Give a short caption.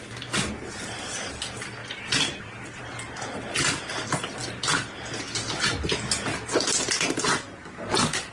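Hands squeezing, pressing and poking soft slime in a glass bowl, with irregular sticky pops and crackles as air trapped in the slime bursts.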